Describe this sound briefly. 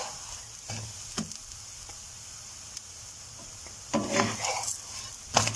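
A flatbread frying in a nonstick pan, sizzling faintly and steadily.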